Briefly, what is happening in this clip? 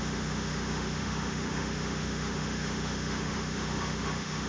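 Engine-driven pressure washer running steadily.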